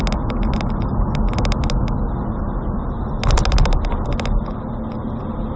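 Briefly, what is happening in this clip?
Car cabin noise from a dashcam driving on a wet road: a steady low rumble.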